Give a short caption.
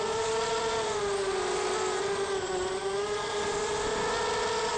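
Lumenier QAV250 quadcopter's brushless motors and propellers whining in flight, the pitch rising and falling as the throttle changes, over a steady hiss. Heard from a camera mounted on the quad.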